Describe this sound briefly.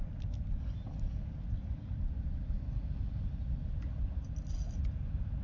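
Steady low rumble of wind buffeting the microphone, with a few faint clicks and rustles over it.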